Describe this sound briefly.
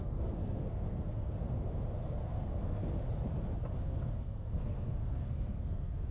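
Steady low rumble of wind buffeting the microphone, mixed with road noise from a slowly driven car.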